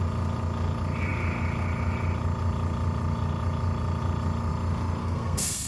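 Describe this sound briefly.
Steady mechanical hum.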